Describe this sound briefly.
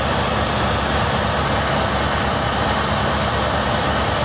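Helicopter in cruising flight heard from inside the cabin: the engine and rotor make a steady, loud drone with a low hum beneath it.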